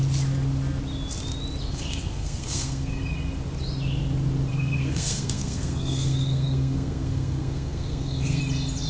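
Footsteps crunching through dry leaf litter, with songbirds chirping in short rising calls and a fast chirping run near the end. A steady low hum runs underneath.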